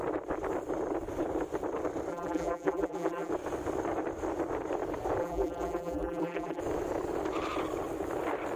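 Wind buffeting the microphone on a moving motorcycle, a steady rushing roar, with the bike's engine and road noise beneath it.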